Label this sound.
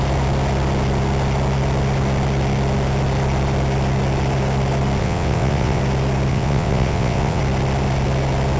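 aircraft engine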